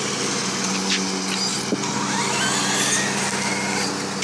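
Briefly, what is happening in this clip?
Electric radio-controlled trucks running, their motors whining up and down in pitch as the throttle is worked, with a few sharp clicks.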